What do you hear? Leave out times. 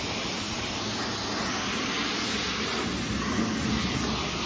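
Pressure-washer wand spraying a jet of water against a pickup truck's body panels, a steady spray as the jet is moved along the truck.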